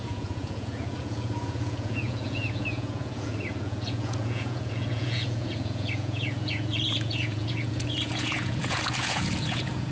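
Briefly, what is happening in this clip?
Birds chirping in short calls over a steady low hum.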